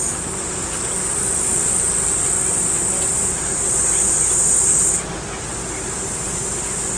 Kastna Tammik (oak grove)
small sounds around an ancient oak tree